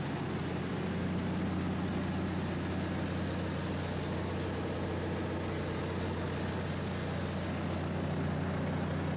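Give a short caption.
Cummins NTA-855-G3 turbocharged inline-six diesel engine of a 350 kW standby generator set running steadily at its constant 1800 rpm governed speed, a loud, even drone with a deep hum that does not change.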